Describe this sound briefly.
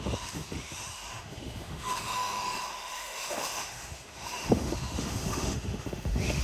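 Radio-controlled cars driving.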